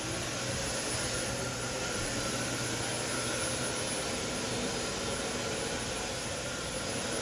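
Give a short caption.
Upright vacuum cleaner running steadily on carpet: a continuous drone with a steady hum.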